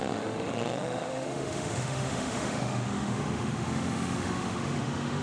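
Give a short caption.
Several motorcycles riding past one after another, their engines rising and falling in pitch again and again as the riders pull away and accelerate.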